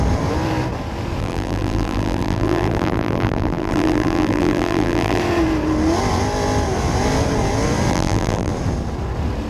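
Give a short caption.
Outlaw sprint car engine heard from inside the open cockpit at racing speed on a dirt oval, its pitch rising and falling over and over as the car accelerates and lifts through the laps, with heavy wind and road noise underneath.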